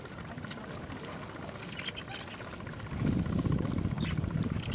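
Water lapping and splashing around a floating bamboo raft, with many small sharp clicks and squeaks. A louder low surge of water comes a little past halfway.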